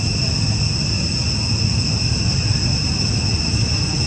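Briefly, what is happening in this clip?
Steady chorus of insects, a continuous shrill drone at two pitches over a low rumble.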